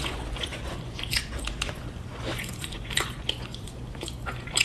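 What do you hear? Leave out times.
A person chewing and biting food close to the microphone, with irregular short sharp clicks from the mouth. A steady low hum runs underneath.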